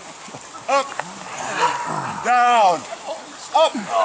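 Men groaning with strain while holding push-ups on one leg: a short groan about a second in, a longer drawn-out one around the middle, and another short one near the end.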